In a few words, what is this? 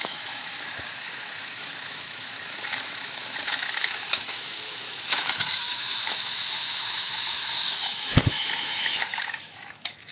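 toy train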